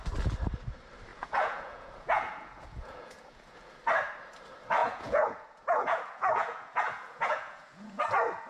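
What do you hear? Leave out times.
Small bailing dogs barking repeatedly while baying a wild boar.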